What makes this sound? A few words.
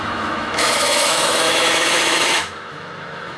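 shoe finishing machine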